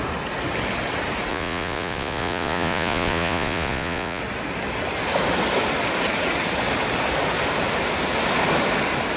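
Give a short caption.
Gentle sea surf.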